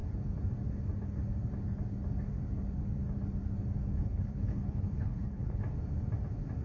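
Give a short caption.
Steady low rumble of a container ship under way, its engine and hull vibration carrying a constant hum.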